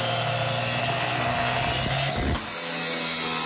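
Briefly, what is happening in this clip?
Workshop power tools running with a steady motor hum and the rubbing, sawing sound of material being worked. The sound changes abruptly several times, as short clips of different tool work follow one another.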